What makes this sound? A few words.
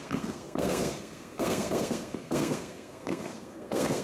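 firework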